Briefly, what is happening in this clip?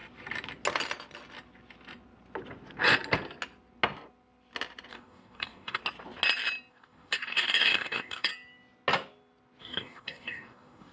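Loose metal parts and tools clinking, knocking and rattling as they are handled on a metal-topped workbench while the pieces of a threaded-rod spring compressor are gathered. The clinks come in irregular, separate strikes, some ringing briefly.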